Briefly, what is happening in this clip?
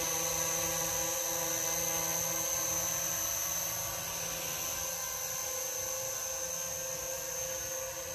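S19 GPS quadcopter drone hovering, its propellers and motors giving a steady whine.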